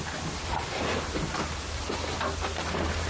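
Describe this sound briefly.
A cow's hooves and a person's footsteps on straw-strewn dirt as the cow is led out of a shed: a few scattered knocks and thuds.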